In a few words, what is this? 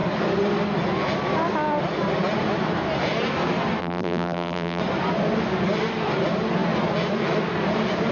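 motocross bike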